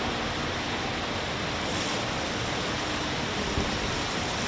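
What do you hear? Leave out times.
Steady rushing noise of machinery and air in a large industrial hall, with a faint low hum underneath.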